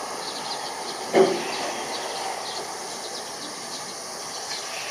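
Outdoor background noise with faint, rapidly repeating high chirping, broken by a single dull thump about one and a half seconds in.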